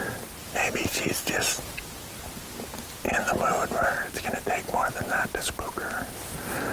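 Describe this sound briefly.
A man whispering in short phrases.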